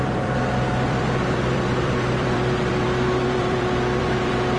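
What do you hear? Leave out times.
Steady engine noise with a low hum and several held tones.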